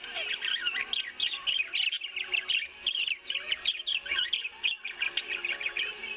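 Budgerigar warbling: a rapid, continuous run of chirps and chatter, with a brief pause near the end.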